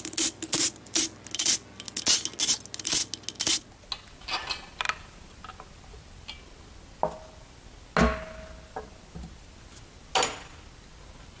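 Cordless impact driver run in a quick series of short bursts, backing out the bolts of an engine oil pan. It stops about four seconds in. Then come a few separate sharp metal knocks, the loudest with a brief ringing clank, as a pry tool works the pan loose.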